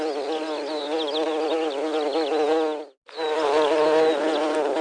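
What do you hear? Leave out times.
Many bees buzzing together.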